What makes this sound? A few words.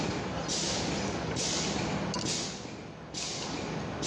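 hammering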